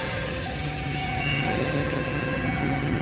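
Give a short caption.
Train of railway fuel tank wagons hauled by a diesel locomotive rolling slowly past, a steady low rumble. Over it, held high tones come and go one after another at different pitches.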